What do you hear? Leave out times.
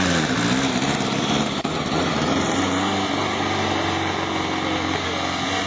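Racing car engines at a hillclimb, loud and revving hard.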